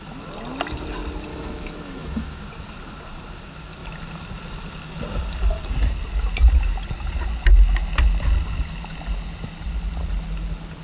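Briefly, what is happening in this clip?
Muffled underwater sound heard through a dive camera housing: low rumbling surges of water and bubbles under a faint steady hum.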